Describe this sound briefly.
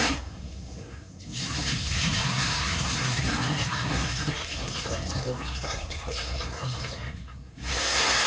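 Kitchen tap running into a sink while soaked beans and maize are rinsed.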